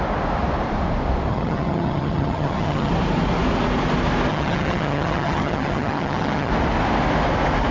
Freight Train From Under the Bridge - 30 Peter Hughes Dr, Fremantle WA 6160, Australia - Freight Train Under The Bridge
This is a fairly amateur recording, but it is one Ive been trying to get for a couple of weeks now.
The sound under the bridge when a freight train comes past is quite other-worldly, and very different from the passenger train. I have tried to capture this many times, but the timing is awkward as I need to cycle quickly from work to catch this particular freight train. Sometimes I'm too late, sometimes I'm early and I leave before its arrived.
What I love about it is how quickly the sound attacks after a very feint and relatively long build-up. The locomotive is quite loud, and the following carriages are relatively quieter. However, the sound just vanishes as quickly as it attacks when it leaves the bridge and leaves you in a relative silence.
The bridge underneath is an interesting shape - I will take a photo of it and add it to this description.
zoom h2n surround mode. zoom windjammer. ATH-Mx40 headphones.
30 November 2017, ~18:00